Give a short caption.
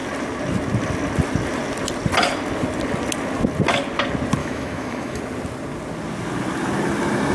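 An A2B Metro electric bike being ridden.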